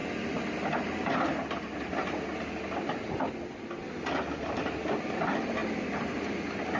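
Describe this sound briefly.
Crawler excavator's diesel engine running steadily while the bucket digs into dry soil, with scattered knocks and scrapes of the bucket teeth and falling earth.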